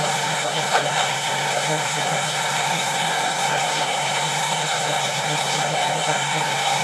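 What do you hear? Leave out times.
Electric tomato strainer's motor running steadily with a constant hum and whine while it presses tomatoes through its screen.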